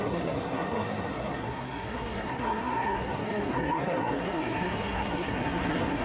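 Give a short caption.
Boeing 777-300ER climbing out after takeoff: its GE90 engines give a loud, steady jet roar with a faint whining tone that slowly falls in pitch.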